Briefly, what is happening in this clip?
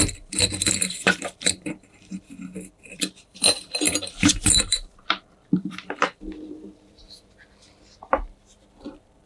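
Metal parts of a 1950s Big Beam flashlight being handled: the reflector and lamp socket give irregular small clicks, clinks and scrapes as a wire is fed through the socket.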